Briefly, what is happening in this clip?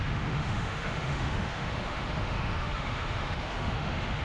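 Street sound while riding a bicycle through city traffic: steady wind rumble on a microphone mounted low at the front fork, with tyre and road noise and passing motor traffic.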